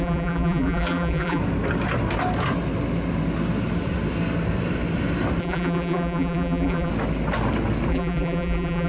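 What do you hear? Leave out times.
JCB backhoe loader's diesel engine running steadily at work.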